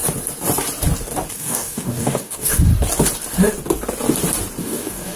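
A cardboard box being handled as a plastic-wrapped tent is worked out of it: irregular scraping and light knocks of cardboard, with two heavier thumps about one and two and a half seconds in.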